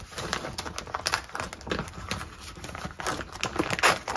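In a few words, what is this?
plastic bag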